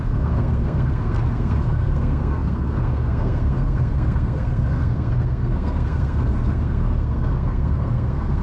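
Boat's outboard motor running steadily at trolling speed, a low even drone, with a steady rush of wind and water over it.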